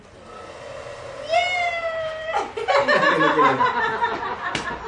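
A toddler's drawn-out high squeal that falls slightly in pitch, followed by a couple of seconds of adults laughing. A single sharp click sounds near the end.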